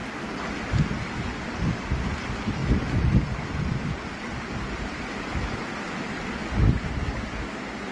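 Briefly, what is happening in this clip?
Shallow river water running steadily over rocks.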